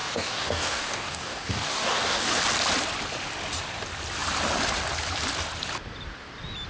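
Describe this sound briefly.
Small waves washing onto the shore.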